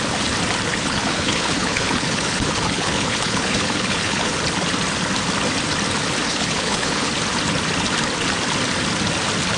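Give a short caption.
Mountain waterfall spilling down a steep rock face: a steady, unbroken rush of falling water.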